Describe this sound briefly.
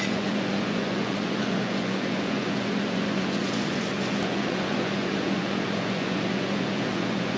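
Steady machine hum, like a running shop fan, with a few light clinks as abrasive cutoff discs are handled and set down on a steel table.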